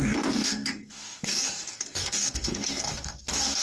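Hand wire brush scrubbing flaking paint and surface rust off the steel sill of a van, in irregular strokes, with a single knock about a third of the way in.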